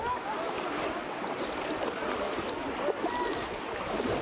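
Pond water sloshing and splashing steadily as many people wade through it and plunge bamboo polo fishing baskets into it, with a crowd of voices calling and chattering in the background.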